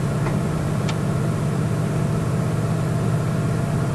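Steady low electrical hum with a faint hiss, and two faint clicks about half a second and a second in.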